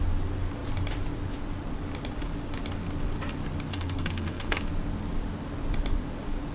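Typing on a computer keyboard: irregular keystrokes, some in quick runs, over a steady low hum.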